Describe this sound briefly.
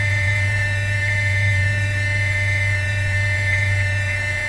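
Steady electrical hum with a thin high buzz over it, unchanging throughout: noise in the nest camera's audio feed.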